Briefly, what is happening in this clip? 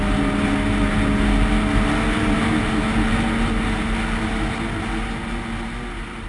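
Two-stroke snowmobile engine running under the rider, its revs rising and falling with the throttle, with wind noise over the helmet microphone.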